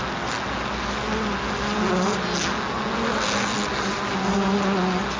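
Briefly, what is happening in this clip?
Honey bees buzzing at the hive entrance.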